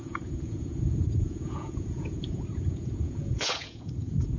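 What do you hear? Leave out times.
A rubber-powered fishing spear gun shot at a gourami in the water, with a few sharp snaps and knocks of the gun.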